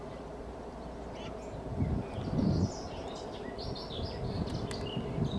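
Small songbirds chirping and twittering in quick short calls, starting about two seconds in, over a steady low background noise. A low rumble swells about one and a half seconds in and again near the end.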